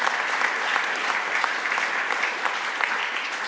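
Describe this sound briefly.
Audience applauding.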